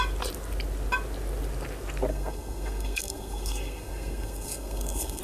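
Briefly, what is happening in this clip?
Close-miked eating of a grilled sausage.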